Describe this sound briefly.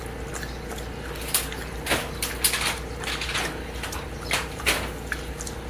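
Dogs lapping water from a stainless steel bowl.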